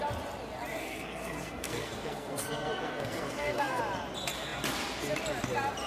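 Badminton rally in a large hall: several sharp racket hits on the shuttlecock, and shoes squeaking briefly on the court floor near the middle, over background chatter.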